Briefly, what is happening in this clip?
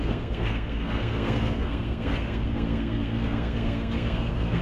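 Bajaj Pulsar NS200's single-cylinder engine running at a steady cruising speed, with wind rushing over the microphone.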